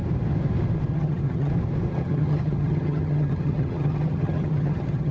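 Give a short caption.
Cabin noise inside a Boeing 777-200 on the ground: a steady low rumble with a faint engine whine above it.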